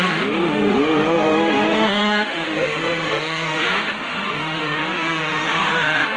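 Motocross bikes racing round the track, several engines overlapping and revving up and down. A steadier engine note drops away about two seconds in.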